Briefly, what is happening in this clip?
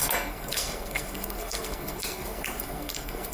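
Close-miked eating sounds: chewing fried rice and roasted seaweed, with scattered sharp crackles and clicks.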